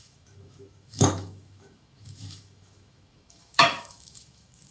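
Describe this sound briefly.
Knife cutting vegetables on a plastic cutting board.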